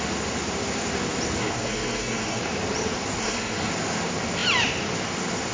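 An animal's call, twice, about five seconds apart: each a short cry that sweeps down steeply in pitch, over a steady faint hiss.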